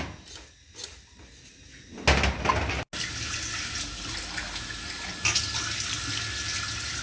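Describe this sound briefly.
A steel pot clunks a few times against a steel sink drainer.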